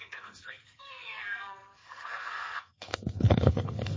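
A sitcom clip played from a computer screen's speaker and picked up by a nearby microphone: a man's voice does a drawn-out, pitch-gliding 'neeeow' imitating the Doppler shift of a passing car, about a second in. Knocks and rustling of the microphone being handled follow near the end.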